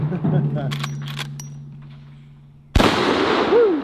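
Marlin 1894 Cowboy Limited lever-action rifle firing .44 Magnum: the echo of one shot dies away, the lever is worked with a quick run of metallic clacks about a second in, and a second sharp shot rings out about three seconds in, echoing off the surrounding woods.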